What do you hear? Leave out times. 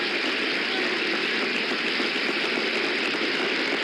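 Large crowd applauding and cheering at length, a steady wash of clapping with many scattered shouts and voices mixed in.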